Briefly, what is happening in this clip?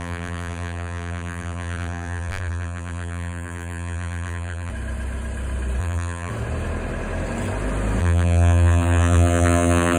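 Fire brigade vehicles' engines pulling away and driving past.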